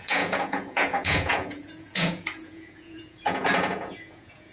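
Several sharp metal knocks and clanks at a stainless-steel gas stove, some ringing briefly, as it is handled and its knobs worked.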